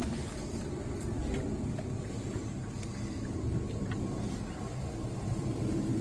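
Steady low rumble of outdoor background noise, with a few faint ticks over it.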